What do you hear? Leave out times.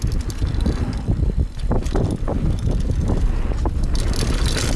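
Dartmoor Primal 29er hardtail mountain bike ridden fast down a dirt forest trail: the tyres rumble on the ground, with many sharp knocks and rattles as it runs over bumps.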